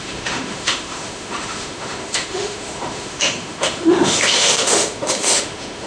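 Close-up eating sounds: wet chewing and lip smacks as a mouthful of pork and rice is eaten, with scattered single smacks and a denser spell of chewing about four seconds in.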